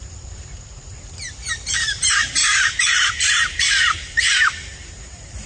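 A quick run of about seven loud, harsh animal calls, two or three a second, each dropping in pitch at its end. The run starts about one and a half seconds in and stops about four and a half seconds in.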